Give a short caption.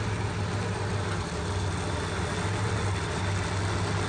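TUG baggage tractor's spark-ignition engine idling steadily with the hood open.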